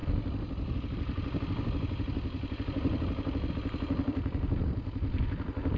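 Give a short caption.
Off-road vehicle engine running steadily while driving.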